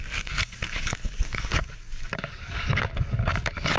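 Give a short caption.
Sled being towed over snow behind a snowmobile.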